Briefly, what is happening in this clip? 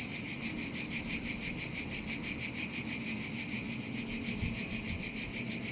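A loud, dense chorus of cicadas buzzing steadily with a fast pulse.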